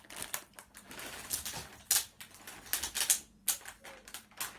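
Plastic sweets bag crinkling as it is handled and rummaged through, an irregular run of sharp crackles.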